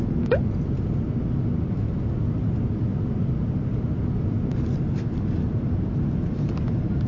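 Airliner cabin noise in cruise on a Boeing 787: a steady, even low rumble. A short rising squeak sounds about half a second in, and a few light clicks follow later.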